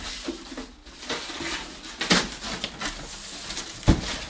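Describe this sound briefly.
A cardboard box being opened by hand.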